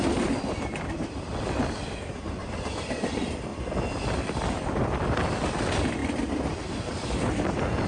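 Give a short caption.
Freight train of container flatcars rolling past at close range: a steady rumble of steel wheels with frequent clicks over the rail joints.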